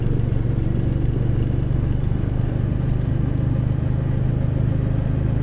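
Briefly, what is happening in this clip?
A road vehicle's engine running at a steady cruise, a constant low hum over road and wind noise.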